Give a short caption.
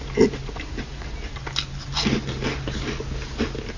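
A person chewing a mouthful of Flamin' Hot Cheetos Puffs, puffed corn snacks, with irregular crunches.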